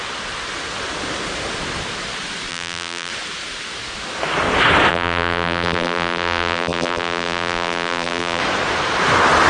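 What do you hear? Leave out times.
Ocean surf: waves breaking and washing up in repeated swells of rushing noise with quieter lulls between, about five surges.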